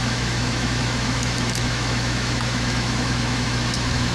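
Steady low machine hum, like a fan or air-conditioning unit, with a few faint light clicks from hands working wire terminals.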